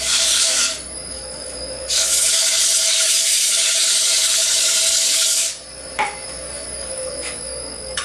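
Wood lathe running with a steady hum while the spinning wood is worked with a loud rasping, scraping contact, once briefly and then for about three and a half seconds. A single sharp knock about six seconds in.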